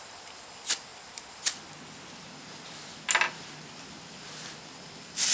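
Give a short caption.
Camping gear being handled and set down on a wooden table: a scatter of sharp clicks and metal clinks as a canister stove's pot-support arms are folded out and pieces are put in place, over a steady background hiss.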